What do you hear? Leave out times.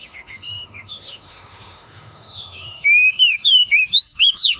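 Oriental magpie-robin singing.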